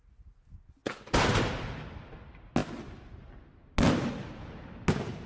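Italian aerial firework shells bursting overhead: a run of about five loud booms, the first two close together about a second in, then roughly one a second, each rolling away in a long echo.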